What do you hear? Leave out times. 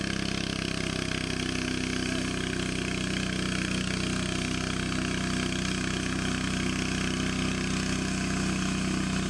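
Garden pulling tractor engine running steadily at idle, growing gradually louder.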